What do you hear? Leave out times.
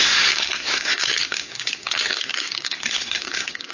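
Paper hamburger wrapper crinkling and tearing as it is unwrapped.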